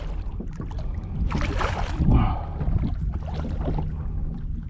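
Water splashing and sloshing against a fishing kayak while a hooked fish fights on the line, with wind on the microphone. The splashing swells into a louder rush about two seconds in.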